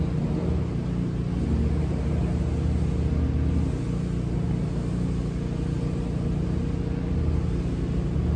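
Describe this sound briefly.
A steady low mechanical hum with an even background hiss.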